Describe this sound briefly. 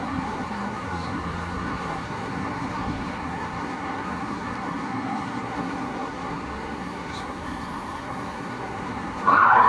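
Steady background hum of road traffic.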